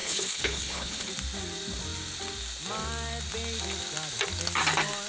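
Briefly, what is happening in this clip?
Meat sizzling as it fries on a hot cooking surface, with a few sharp pops and spits.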